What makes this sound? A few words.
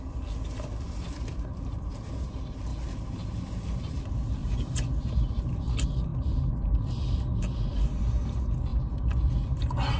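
car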